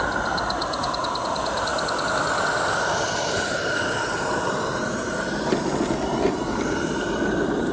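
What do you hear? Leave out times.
Roundhouse live steam garden-railway locomotive and its coaches running past.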